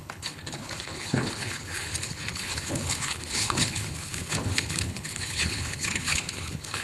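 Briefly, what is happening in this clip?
Logs burning in a fireplace, crackling with many sharp pops over a faint hiss.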